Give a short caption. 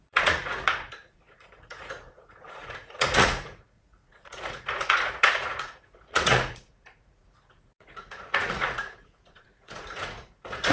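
Stiga table hockey game in play: the metal control rods are pushed, pulled and twisted, and the plastic players and puck clatter against the board.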